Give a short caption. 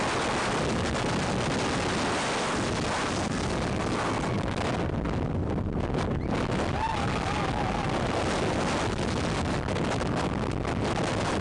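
Wind rushing loudly over the microphone of a camera held on a moving roller coaster (Steel Dragon 2000), mixed with the train's running noise.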